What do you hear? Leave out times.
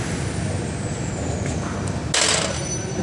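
Aluminium sliding door sash with multipoint locking.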